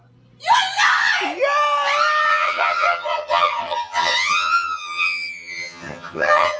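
A woman screaming in shocked, joyful surprise. The high-pitched screams start under a second in, climb higher around four seconds in, break off briefly about six seconds in, then start again.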